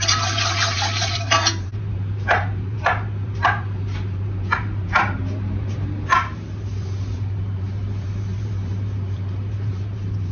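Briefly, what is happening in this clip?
An electric mixer whipping cream powder with milk into whipped cream.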